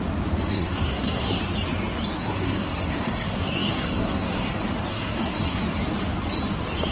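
Common nightingale singing: a string of varied phrases of whistles and quick repeated notes, some sliding up or down in pitch, over a steady low background rumble.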